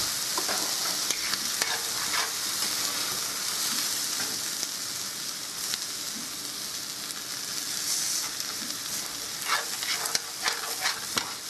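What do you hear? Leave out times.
Rice and chicken pieces sizzling in a frying pan as the rice toasts before the stock goes in, a steady frying hiss.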